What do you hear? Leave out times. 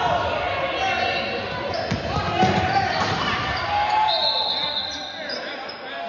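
A basketball being dribbled on a hardwood gym floor during a game, with spectators' chatter echoing around the hall.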